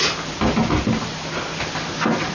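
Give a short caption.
Soft scattered knocks and scuffs as a small dog shifts its paws on an inflatable exercise ball and is handed treats.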